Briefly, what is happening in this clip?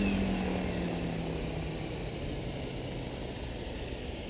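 Electric RC helicopter (Agile 7.2 with a Kontronik Pyro 750-45 brushless motor on 14S) running its rotor at a steady speed.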